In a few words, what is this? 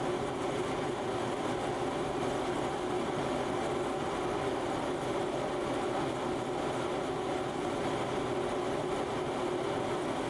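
cremation furnace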